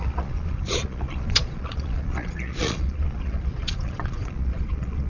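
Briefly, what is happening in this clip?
A person eating a bowl of instant noodles: slurping and chewing, with short sharp clicks of chopsticks and spoon against the bowl.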